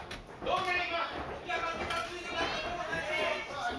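Several people's voices shouting and calling in a large hall, with a couple of short sharp knocks about half a second in.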